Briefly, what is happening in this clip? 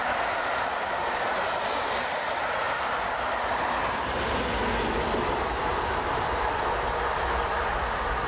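Pullman coaching stock passing at speed on plain line: a steady rumble and rush of wheels on rail. After a cut, a diesel locomotive is heard working in the distance with a steady engine drone: a Class 67 with its two-stroke V12, approaching under power with exhaust smoke showing.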